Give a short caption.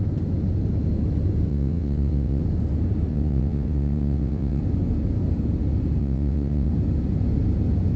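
Steady low rumble of an airliner's jet engines and airflow, heard inside the passenger cabin.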